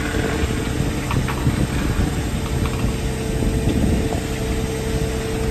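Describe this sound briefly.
Diesel power pack of a self-propelled heavy-haul trailer running steadily as the trailer creeps forward.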